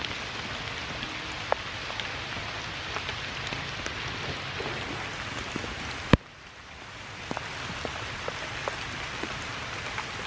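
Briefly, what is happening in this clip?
Steady rain falling on forest leaves, an even hiss dotted with single louder drops and taps.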